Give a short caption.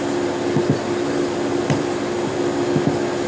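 A few faint clicks as a glass mug is handled and turned on a wooden table, over a steady low hum.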